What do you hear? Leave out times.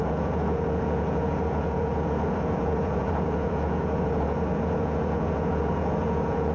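Case Puma 240 tractor's six-cylinder diesel engine running steadily under load while pulling a plough, holding one even pitch throughout.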